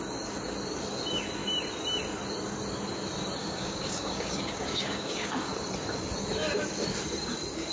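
Steady insect chorus, a high drone holding one pitch, with a few faint clicks and short chirps over it.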